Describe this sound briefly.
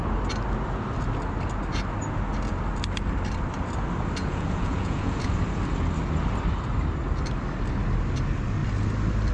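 Wind rumbling on a bicycle-mounted action camera's microphone, mixed with road traffic passing alongside, with scattered light clicks.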